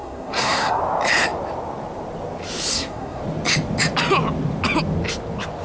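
A child coughing and gasping: short breathy bursts a second or so apart, a few faint clicks a little past the middle, and another breathy gasp near the end.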